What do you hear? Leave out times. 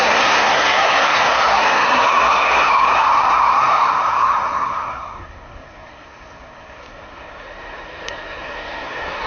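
Two SNCF BB 22200 electric locomotives, each hauling Corail coaches, pass one after the other, their wheels rolling on the rails.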